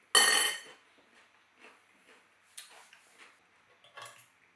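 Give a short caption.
Metal cutlery clinking and scraping against ceramic plates and a salad bowl.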